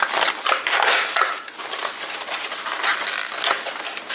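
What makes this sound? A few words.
plastic packaging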